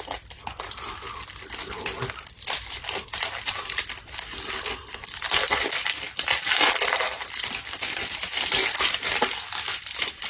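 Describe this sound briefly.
A package being torn open by hand: packaging crinkling and tearing in irregular rustles.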